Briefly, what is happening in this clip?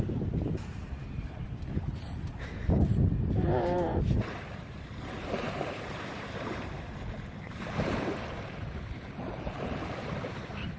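Wind buffeting the microphone over small waves lapping on a sandy shore, rising and falling in gusts.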